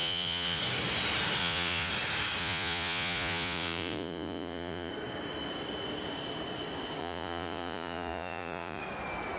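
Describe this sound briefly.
MiG-29 fighter's twin Klimov RD-33 turbofans running with a steady high whine over a rushing noise.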